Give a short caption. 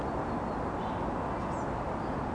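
Steady outdoor background noise, a low even rumble with no clear pitch, with a few faint sharp clicks and a couple of faint short high chirps.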